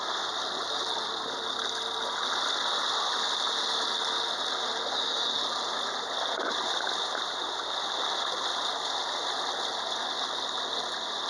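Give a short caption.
Yamaha VMAX SHO 90 hp outboard running with the boat under way.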